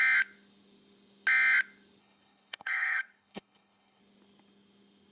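Emergency Alert System end-of-message data tones: three short, harsh, buzzing bursts about a second apart, closing the flash flood warning broadcast. A sharp click comes just before the third burst, and a steady low hum runs underneath.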